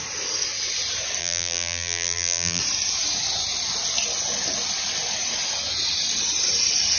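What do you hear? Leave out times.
Water splashing over rocks into a garden pond.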